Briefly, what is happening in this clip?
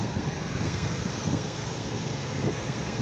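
Motorcycle engine running steadily while riding, with rushing wind and buffeting on the microphone.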